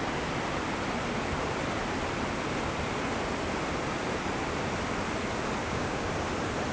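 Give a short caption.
Steady rush of falling water, the constant noise of a waterfall.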